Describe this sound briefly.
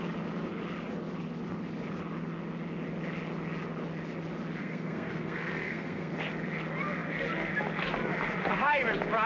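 Propeller airliner engines droning.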